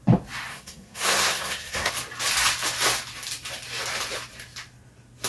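Intermittent rustling and a few light clicks and knocks of packaging as diamond-painting kits and their packets are handled and opened.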